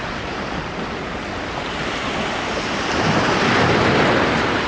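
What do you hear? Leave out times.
Small waves washing onto a pebble shore, swelling and ebbing several times, with wind on the microphone.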